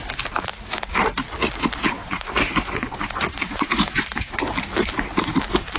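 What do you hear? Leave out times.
Sphynx kitten suckling milk from a baby bottle: a run of quick, irregular wet smacking and sucking clicks.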